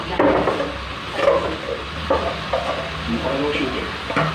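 Tilapia pieces sizzling in a metal wok, a steady hiss broken by a few sharp pops.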